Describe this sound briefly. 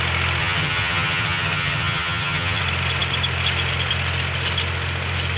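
Preet 4549 tractor's diesel engine running steadily under load while the rear rotavator churns the soil, a dense churning noise over the engine's low drone.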